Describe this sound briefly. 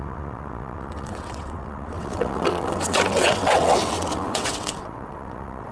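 Foil lid being peeled back from a paper instant-noodle cup.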